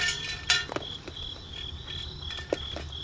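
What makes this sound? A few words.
cricket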